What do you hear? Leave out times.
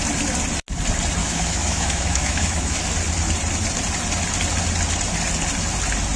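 Water pouring steadily from a spout in a stone wall, splashing onto a heap of rocks and trickling away along a gutter.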